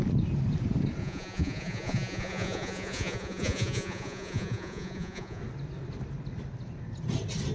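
Low truck engine rumble, loudest in the first second and then fading into steady outdoor background noise, with wind buffeting the microphone.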